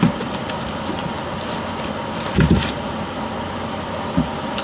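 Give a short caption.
Kittens play-fighting.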